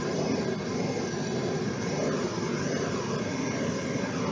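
Handheld gas torch burning with a steady rushing noise, wavering slightly as the flame is passed over wet acrylic paint to bring up cells.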